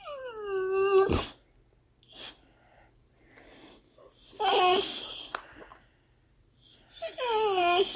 Sound effects > Animals
ANMLDog Dog Whimpering, Sneeze at End Nicholas Judy DC01
A dog whimpering, followed by a sneeze at the end. Performed by Jasper, the Judy family's dog.